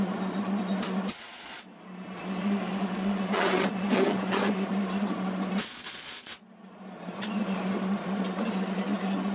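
MIG welder laying tack welds on steel square tubing: a steady buzzing crackle of the arc in runs of a few seconds, stopping briefly between welds twice.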